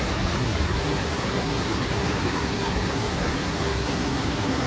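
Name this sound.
waterfall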